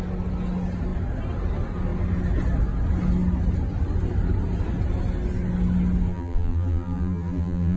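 Tomorrowland Transit Authority PeopleMover ride car running along its track, heard on board: a steady low rumble with a hum that comes and goes every second or two. The car is driven by linear induction motors in the track.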